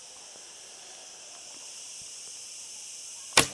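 A single sharp snap from a laminated Mongolian Yuan-style horse bow, the AF Archery Jebe Gen 2 of about 50 lb, as it is shot from a draw of almost 33 inches, coming after about three and a half seconds of quiet.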